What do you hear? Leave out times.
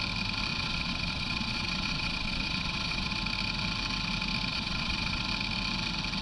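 Areal Technology MD2085 2.5-inch 85 MB hard drive with glass platters, spinning with a steady high whine and hiss while its heads seek through hdmotion's sweep patterns. The seeks are barely audible.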